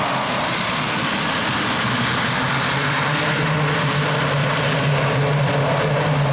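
Daher-Socata TBM 850's Pratt & Whitney PT6A turboprop and propeller running on the landing roll: a steady turbine-and-propeller rush over a low droning hum, which grows a little louder about halfway through.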